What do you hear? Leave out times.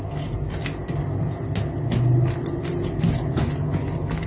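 Hands smearing and pressing an oily ground poppy seed paste into soft yeast dough: faint wet squishing with many small irregular clicks, over a steady low hum.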